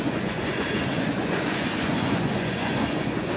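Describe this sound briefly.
Tank cars and gondolas of a CSX mixed freight train rolling past: a steady rumble of wheels on rail with sharp clacks.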